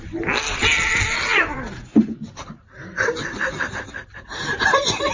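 A cat gives a long, loud meow that falls in pitch at the end, followed by a person laughing in short bursts.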